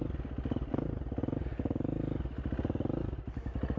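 Single-cylinder supermoto motorcycle engine revving in uneven bursts, the throttle opened and eased several times, as the bike labours up a steep dirt slope.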